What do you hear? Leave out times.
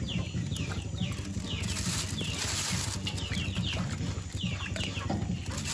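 Birds chirping in repeated short falling calls, over a steady low hum. A plastic bag holding a fish crinkles briefly a few times.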